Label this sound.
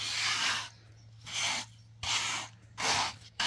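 trowel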